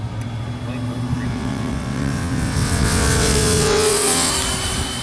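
Freewing F-14 model jet's electric ducted fans whooshing as it makes a pass overhead, swelling to a peak nearly four seconds in and then fading, the tone dropping in pitch as it goes by.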